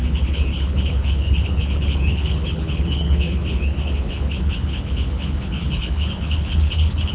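Rapid, evenly pulsing animal calls repeating about five times a second over a steady low rumble, with a few short bird chirps about one and a half to three and a half seconds in.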